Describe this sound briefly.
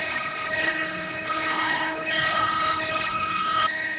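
Multi-spindle CNC wood router running, its router spindles whining as the bits carve wood: a chord of steady high tones over cutting noise.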